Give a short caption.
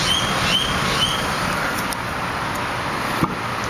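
Dodge Ram pickup's engine idling steadily.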